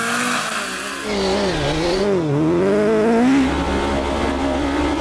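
Racing engine under hard acceleration, its pitch dipping and rising several times before holding steady.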